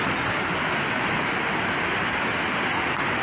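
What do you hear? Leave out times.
Whitewater rapids rushing steadily through the concrete channel of a canoe slalom course, an even, unbroken noise of churning water. A few brief clicks are heard late on.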